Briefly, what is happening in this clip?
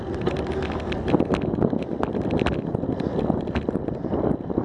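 Bicycle rolling along a paved path: a steady rush of tyre and wind noise, with frequent rattling clicks from the bike as it goes over the surface.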